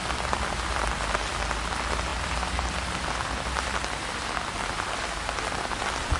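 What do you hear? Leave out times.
Steady rain falling, with many close individual drops pattering.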